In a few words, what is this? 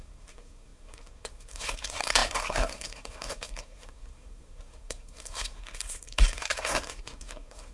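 foil wrapper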